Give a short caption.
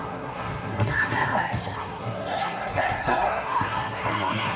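A basketball bouncing on a hardwood gym floor during live play, with voices of players and spectators echoing in a large gym.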